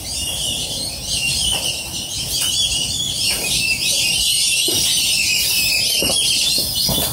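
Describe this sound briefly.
Birds twittering faintly, a steady stream of short high chirps, with a few soft knocks.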